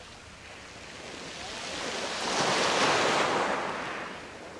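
Southern right whale surfacing next to a boat: a whooshing rush of water that swells to a peak about three seconds in and then fades.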